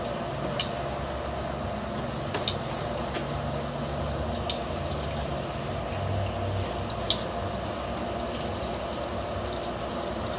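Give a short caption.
Chicken and pork adobo cooking in a wok over a gas burner, a steady sizzle.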